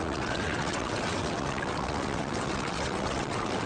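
Shallow river water sloshing and trickling around a wading man as he gathers a wet nylon cast net, water running off the mesh. A steady, even wash with a few faint ticks.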